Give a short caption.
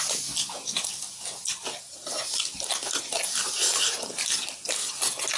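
A person biting and chewing crunchy food close to the microphone, with a dense run of sharp crunches.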